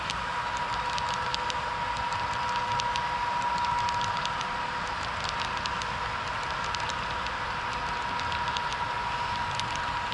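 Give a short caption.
HO scale model train running on layout track, a steady whine with many small clicks of wheels over the rails.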